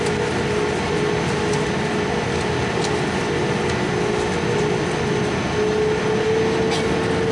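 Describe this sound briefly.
Jet airliner cabin noise.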